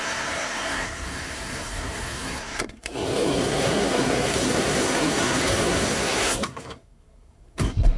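Dyson V7 Animal cordless vacuum running steadily with a faint high whine, then again louder after a brief break; it stops a little after six and a half seconds in. Near the end comes a loud low clatter as the bin is emptied.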